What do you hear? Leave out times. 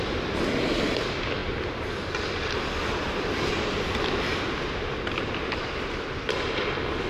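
Ice hockey skating heard from a skater-worn GoPro: a steady rush of skate blades on the ice and moving air, broken by scattered sharp clacks of sticks and pucks.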